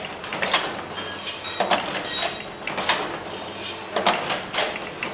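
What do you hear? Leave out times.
Automatic wire-forming machine running, making U-type bucket handles.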